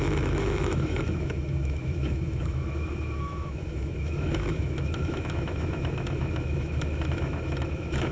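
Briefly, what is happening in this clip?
Steady wind and road rumble from a camera riding on a moving vehicle.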